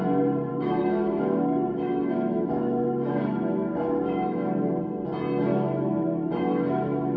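Full peal of four cast-steel church bells from 1922, tuned B, D, E and F-sharp, swinging together with their strikes overlapping in an uneven rhythm and each stroke ringing on. The peal is poorly voiced: the low B bell stands out clearly, and the D bell's clapper has long struck mostly on one side only.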